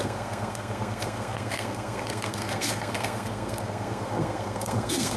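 A dog crunching dry biscuit pieces: scattered small crackly crunches, the loudest a little after five seconds in.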